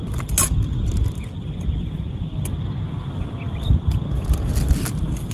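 Cutlery clinking against plates: one sharp clink about half a second in and a few lighter taps near the end, over a low rumble of wind on the microphone.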